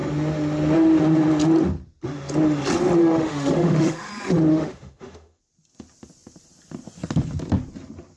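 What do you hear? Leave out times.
Braun stick blender running in a shallow tub of water and soaked egg-carton pieces, pulping them into papier-mâché pulp, with churning and splattering because the water is too shallow. It runs in three spells with two short breaks.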